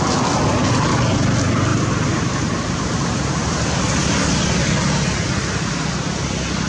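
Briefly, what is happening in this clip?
Road traffic going by.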